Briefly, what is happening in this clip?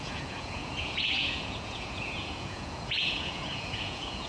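Outdoor birdsong.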